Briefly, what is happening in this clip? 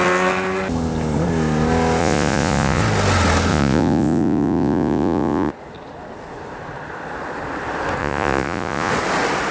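Racing motorcycle engines revving hard, heard in several short cuts: the pitch sinks as a bike slows for a bend and climbs again as it accelerates away.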